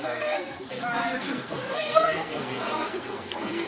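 People talking indistinctly: room chatter.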